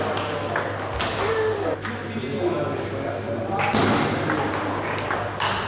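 Table tennis ball clicking off bats and the table in a fast rally, with two much louder cracks of hard-hit shots, one at the start and one about three and a half seconds in. Voices murmur in the hall behind.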